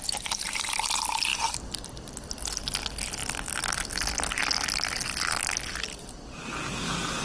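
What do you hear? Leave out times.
Liquid poured into glass vessels.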